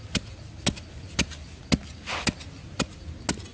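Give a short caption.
A pointed metal digging bar jabbed repeatedly into hard, dry sandy soil, loosening clods of earth.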